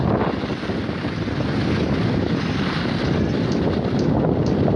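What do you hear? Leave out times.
Wind buffeting a phone's microphone while skiing downhill, a loud steady rushing noise.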